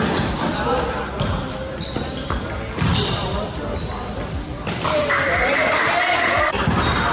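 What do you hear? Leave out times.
Basketball game sounds on a hard court: a ball bouncing in repeated knocks, short high sneaker squeaks, and players and spectators shouting.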